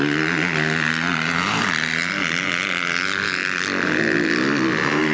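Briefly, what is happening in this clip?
Several motocross bikes racing on a dirt track, their engines revving up and down repeatedly through the gears as they pass.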